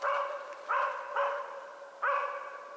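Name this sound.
dog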